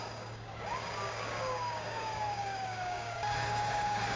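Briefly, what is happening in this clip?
Off-road Jeep's engine and drivetrain pulling in low gear as it is hauled through a river on a tow strap, with a whining note that rises and falls slowly.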